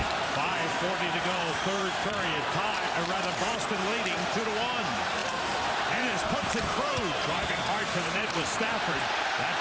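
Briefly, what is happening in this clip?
Hockey arena crowd noise, a steady mass of many voices, with scattered knocks and clacks from sticks, puck and boards during live play on the ice.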